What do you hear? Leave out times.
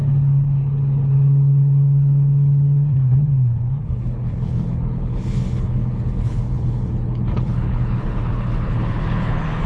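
The 4.0-litre S65 V8 of a muffler-deleted BMW E92 M3, heard from inside the cabin as a steady low drone at a cruise.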